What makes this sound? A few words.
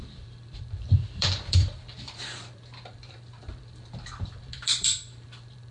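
clicks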